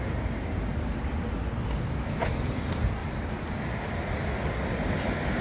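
Steady traffic noise from cars on a multi-lane city street, with one brief click about two seconds in.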